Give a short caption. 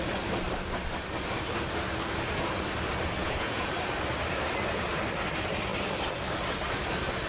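Coal gondola cars of a BNSF coal train rolling past, their steel wheels making a steady rumble on the rails.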